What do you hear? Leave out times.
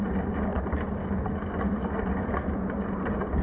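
Steady rumble of wind on a handlebar-mounted camera's microphone as the bicycle rides along, mixed with road traffic passing alongside.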